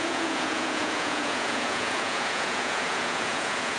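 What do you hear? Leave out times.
Montreal Metro rubber-tyred train pulling in along the platform: a loud, steady rush of running noise with a whine that falls slowly in pitch as the train slows.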